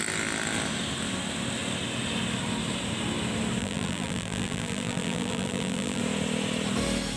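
Homemade RC seaplane's twin 2200kv electric motors and propellers droning steadily in flight overhead. The drone drops away shortly before the end.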